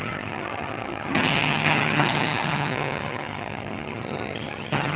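Volleyball being struck during a rally in a large echoing gym hall: sharp smacks of the ball about one and a half seconds in, again a moment later, and loudest near the end.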